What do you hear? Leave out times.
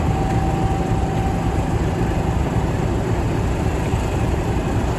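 GBRf Class 50 diesel locomotive 50007 'Hercules' drawing slowly alongside.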